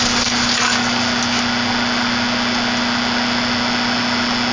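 A 12-volt PC fan in a homemade fume extractor running steadily, an even whir of air with a constant low hum. A short hiss sounds right at the start.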